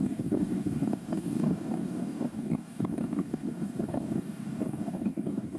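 Wind buffeting the microphone in uneven gusts, heavy in the low end, with no steady engine note standing out.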